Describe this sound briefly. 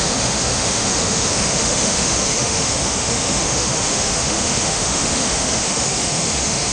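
Waterfall, a loud steady rush of falling water.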